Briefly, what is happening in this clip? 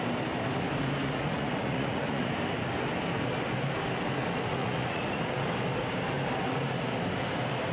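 Steady, loud rushing noise with a low hum from a glassblowing hot shop's gas burners and blowers, with hand-held torches firing on the glass.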